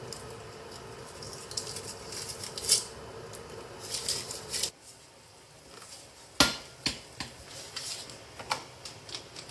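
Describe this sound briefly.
A wooden spatula taps and scrapes in a saucepan over a steady hum.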